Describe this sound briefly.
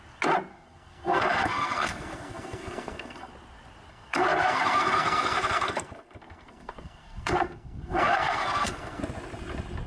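Craftsman DLT lawn tractor's engine being cranked by its electric starter in several short tries.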